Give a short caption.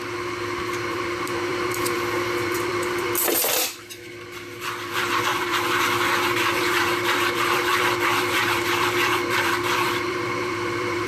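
Seasoning pouches crinkling as they are cut open with a knife and shaken out, and dry breading mix pattering onto a foam plate: a dense crackle of small clicks with a few sharper clicks and rustles. A steady faint hum runs underneath.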